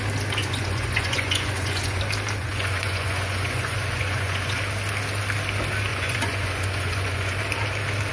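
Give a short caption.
Puri deep-frying in hot oil in a karahi.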